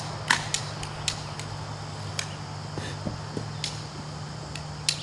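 Sharp, irregular clicks and ticks, about a dozen, over a steady low hum.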